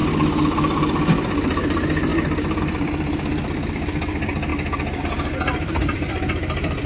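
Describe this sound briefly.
Swaraj 744 FE tractor's three-cylinder diesel engine running steadily while it tows a loaded trolley.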